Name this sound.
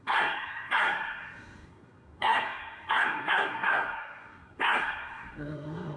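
dog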